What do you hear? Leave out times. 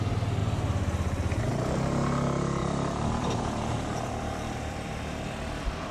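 A road vehicle's engine passing close by.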